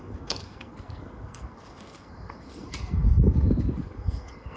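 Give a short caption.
Footsteps crunching on loose topsoil and a wide landscaping rake scraping over it as the soil is levelled: a run of irregular soft crunches, scrapes and clicks.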